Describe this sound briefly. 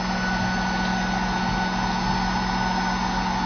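Snapmaker 2.0 A350 3D printer's stepper motors whining steadily as its linear modules move the print head into position for manual bed leveling.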